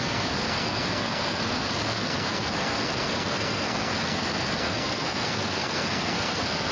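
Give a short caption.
Rain-swollen mountain stream rushing steadily over rocks and small cascades, a loud, even sound of water.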